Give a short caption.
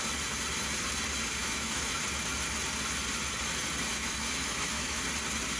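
Stone bead milling machine running, a batch of rough stone beads grinding round in its wet drum with a steady, dense hiss.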